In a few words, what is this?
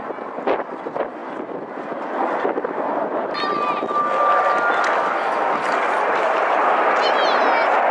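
jet aircraft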